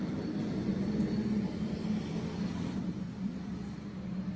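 A heavy truck passing on the nearby road: a low engine and tyre drone that swells about a second in and then slowly fades as it goes by.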